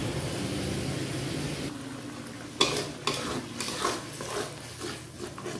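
Steady sizzling of hot oil in a kadhai for about two seconds, then a spoon scraping and knocking on steel as ground masala paste goes into the pan and is stirred.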